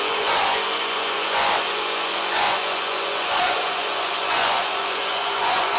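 Makita GRJ02 40V XGT brushless reciprocating saw cutting at full speed with orbital action on through a 2x8 header with OSB in the middle and framing nails in it. The blade's cutting noise over the motor's steady whine swells and eases about once a second.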